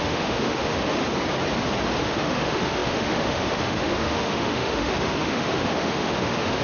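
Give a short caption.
Steady rush of water flowing over rocks, an even hiss that holds the same level throughout.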